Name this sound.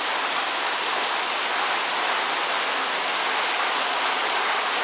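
rain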